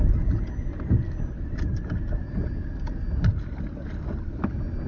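Wind rumbling on the microphone aboard a small anchored boat, with several sharp clicks and knocks scattered through it.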